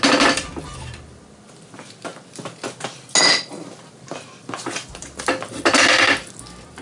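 Metal-on-metal clinks and scraping from a VW Beetle front torsion beam's steel trailing arm being worked off its splined torsion leaf springs. There is a rattle at the start, one sharp loud clank about three and a half seconds in, and a ringing scrape about six seconds in as the arm is pulled.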